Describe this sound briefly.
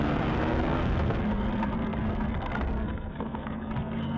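Comp safari car's engine, a Land Rover-based off-road racer, heard from inside the cab while it is driven hard. Its pitch rises and falls as it revs and changes gear, over a loud, constant rush of noise.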